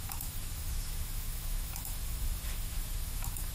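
Computer mouse clicks: three quick pairs of ticks about a second and a half apart, over a low steady hum.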